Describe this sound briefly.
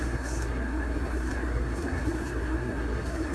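Straight razor scraping through lathered beard stubble in short strokes, a crackly rasp repeated irregularly in little runs, over a steady low hum. This is the first rough pass through the beard.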